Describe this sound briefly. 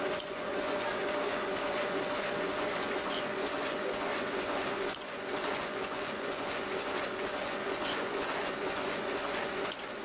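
Sheet-fed printing machine running, a fast even mechanical clatter over a steady hum.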